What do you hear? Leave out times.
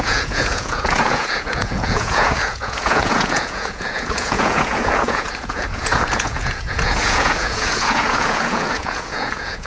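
Enduro mountain bike descending a trail at speed: tyres rolling over dirt and rocks with frequent knocks and rattles, and wind buffeting the microphone.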